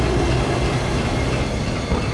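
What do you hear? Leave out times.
Dark ambient drone: a heavy, steady low rumble with a wavering mid tone and faint sustained high tones over it.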